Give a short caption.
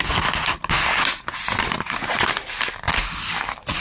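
White paper rustling and crinkling as it is folded, torn and crumpled by hand, with many irregular sharp crackles, used to wipe up spilled nail polish.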